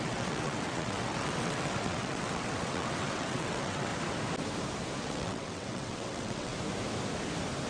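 Steady rushing of a fast white-water mountain river, with a slight drop in level about five seconds in.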